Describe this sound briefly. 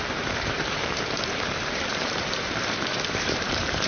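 Steady rain falling on roofs, leaves and wet ground.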